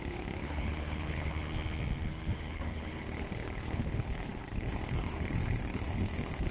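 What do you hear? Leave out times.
Small motorcycle engine running steadily while riding along a dirt track.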